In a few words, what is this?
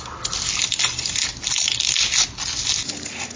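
aluminium foil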